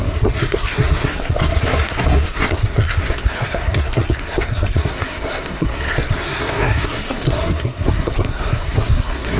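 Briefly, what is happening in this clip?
Wind buffeting the camera microphone as a mountain bike rides a dirt trail, with tyre noise and frequent short rattles and knocks from the bike over bumps.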